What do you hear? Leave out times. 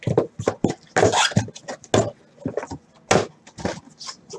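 Cardboard mini boxes being lifted out of a Topps Museum Collection hobby box and set down in a stack: a run of short scrapes, rustles and light knocks with pauses between them.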